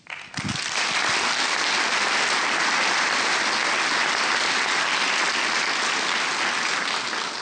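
Audience applauding, starting about half a second in and holding as steady, dense clapping.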